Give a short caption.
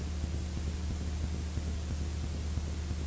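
Steady low electrical hum with an even background hiss and no other sound.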